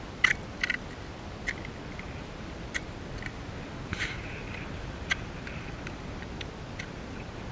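Crampon footsteps on glacier ice and granular snow: irregular sharp clicks and crunches, about one or two a second, over a faint steady background noise.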